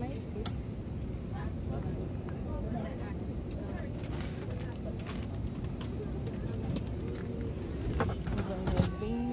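Airliner cabin during boarding: a steady rush of air from the cabin air-conditioning, with passengers talking around. Scattered clicks and knocks, the loudest a little before the end.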